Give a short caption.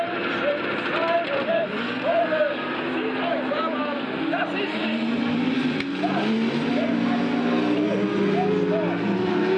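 Several Spezialcross autocross buggies with engines over 1800 cc racing on a dirt track, their engines revving up and down in pitch as they accelerate, shift and pass.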